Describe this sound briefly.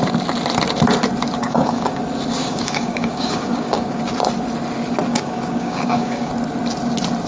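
Thin clear plastic film crinkling as it is laid over a watch dial and pressed down by gloved fingers.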